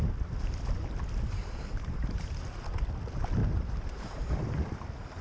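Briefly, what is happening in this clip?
Rushing, churning whitewater of a river rapid in high flood, heard close up from the deck of a kayak, with wind buffeting the microphone.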